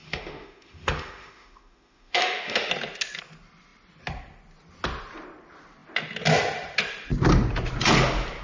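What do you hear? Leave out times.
Metal clicks and clunks of a torque wrench and socket tightening the front wheel nuts on a tractor, in separate strokes with short pauses between them.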